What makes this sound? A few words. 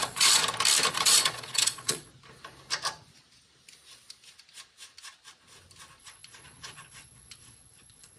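ratchet wrench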